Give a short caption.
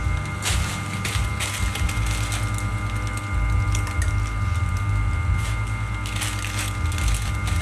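A machine runs with a steady electric hum while a clear plastic bag of fried shallots crinkles and crackles as it is handled.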